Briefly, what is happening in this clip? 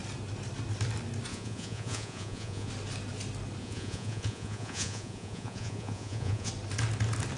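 Folded paper triangles of a 3D origami model rustling and tapping as they are handled and pushed into the paper pockets of the model.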